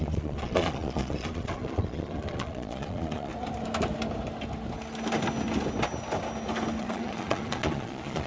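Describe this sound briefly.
Autocar ACX rear-loader garbage truck's diesel engine running.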